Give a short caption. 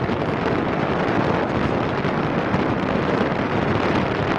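Wind rushing over the microphone of a camera riding on a vehicle moving along a paved road.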